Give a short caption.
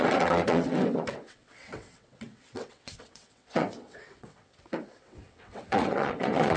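Handling noises.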